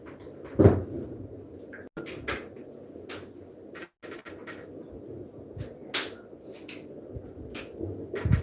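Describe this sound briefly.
Marker pen writing on a whiteboard: scattered taps and scratchy strokes.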